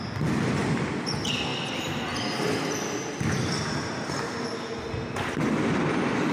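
Basketball thudding on a hard gym floor during play, several sharp bounces echoing in a large hall, with a few short high sneaker squeaks. A louder, noisier burst comes about five seconds in as a shot goes up at the rim.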